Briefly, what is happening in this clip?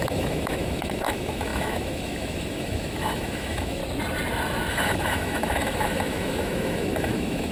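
Water from a small pondless waterfall trickling and splashing steadily over the rocks.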